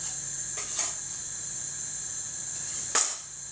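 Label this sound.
frying pan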